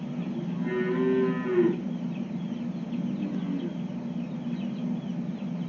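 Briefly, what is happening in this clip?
Dairy calves bawling in their pens.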